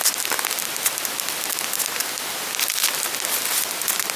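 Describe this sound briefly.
Wood campfire crackling: dense, irregular sharp snaps with occasional louder pops.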